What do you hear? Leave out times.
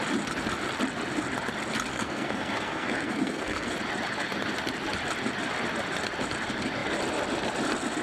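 Wheels of a 7.5-inch gauge ride-on live steam train rolling along the track under the caboose: a steady rumble and rattle with scattered clicks from the rail joints. Late on, a thin high squeal comes and goes.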